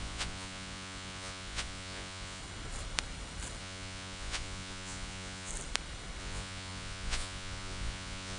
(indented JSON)
{
  "title": "pintsch, cow pasture and electric fence",
  "date": "2011-09-13 12:23:00",
  "description": "On a footpath nearby a cow pasture with an electric fence. The sound of cows eating the meadow, the soft gurgling of a nearby small stream in the background and the permanent electric pulse of the electric fence. In the far distance the sound of the church bells.\nPintsch, Kuhweide und elektrischer Zaun\nAuf einem Fußweg nach einer Kuhweide mit einem elektrischen Zaun. Das Geräusch von fressenden Kühen, das sanfte Gurgeln eines nahen Baches im Hintergrund und der ständige elektrische Schlag des Elektrozauns. In der Ferne das Läuten von Kirchenglocken.\nPintsch, pâture pour les vaches et clôture électrifiée\nSur un chemin a proximité d’une pâture pour vaches avec une clôture électrifiée. Le bruit de vaches broutant dans la prairie, le doux glouglou d’un petit ruisseau dans le fond et les décharges électriques régulières de la clôture sous-tension. Dans le lointain, on entend sonner les cloches d’une église.",
  "latitude": "49.99",
  "longitude": "6.01",
  "altitude": "320",
  "timezone": "Europe/Luxembourg"
}